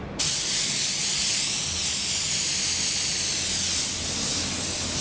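Automotive paint spray gun hissing steadily with the trigger held, the hiss starting about half a second in, over a low steady hum.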